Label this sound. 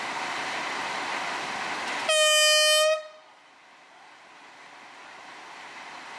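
train horn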